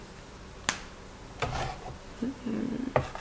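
Small handling sounds at a desk: one sharp click about half a second in, then a few lighter clicks near the end.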